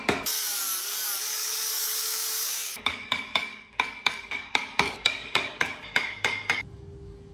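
Sharp, regular taps of wood-carving work, about four a second, broken in the middle by a random orbital sander running on the wood for about two and a half seconds. Near the end the tapping stops, leaving a faint steady hum.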